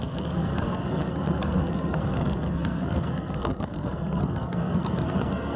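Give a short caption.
Car on the move, heard from inside the cabin: steady engine and tyre road noise.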